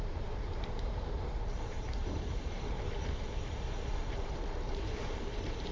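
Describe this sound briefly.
Wind rushing over a GoPro Hero10's microphone as a mountain bike is ridden along a road, a loud steady noise, with road noise and passing motor traffic.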